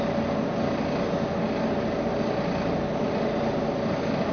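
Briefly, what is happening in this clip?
Mercedes-Benz Citaro G C2 articulated bus idling at a standstill.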